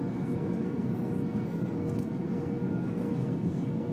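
Airbus A321-200 cabin noise heard from a window seat on approach with the flaps extended: a steady rush of airflow and engine noise with a constant hum. A few fainter high whining tones drop out about three seconds in.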